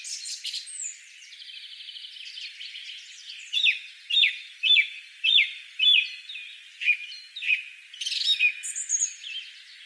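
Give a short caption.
Birds calling, a run of short, sharp chirps repeated again and again.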